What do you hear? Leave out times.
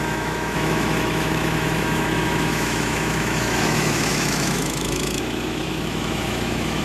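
Small Briggs & Stratton petrol engine of a Mighty Mac wood chipper running steadily while brush is fed through the chipper. The sound shifts in level and tone at several cuts in the footage.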